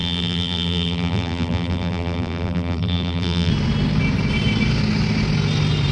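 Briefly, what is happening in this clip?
Cabin sound of a Hindustan Ambassador taxi driving through city traffic, its engine running with a steady low hum. Other vehicles' horns toot several times.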